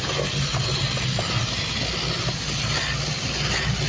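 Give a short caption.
Small electric motor of a radio-controlled model running steadily with a low hum, dipping briefly a few times.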